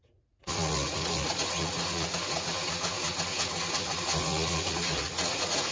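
Electric drill running under load, drilling a pilot hole through the truck's sheet-metal door panel; the motor starts about half a second in, holds a steady pitch with a brief dip partway through, and stops near the end.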